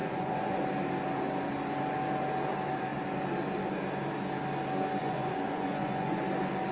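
Small fishmeal processing machine running steadily: an even mechanical hum with a few constant whining tones that hold unchanged.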